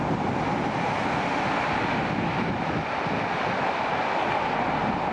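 Steady, unchanging drone of snow-clearing trucks running, cutting in abruptly at the start.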